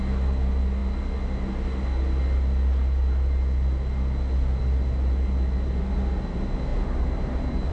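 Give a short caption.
Gondola lift cabin rumbling steadily as it moves through a lift station, with a thin, steady high whine from the lift machinery.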